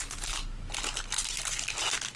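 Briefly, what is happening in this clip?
Foil wrapper of a Panini Prizm soccer card pack crinkling and tearing as it is handled and ripped open by hand.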